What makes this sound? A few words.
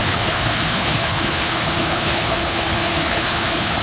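spray wand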